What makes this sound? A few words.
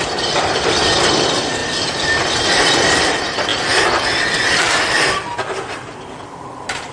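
garage door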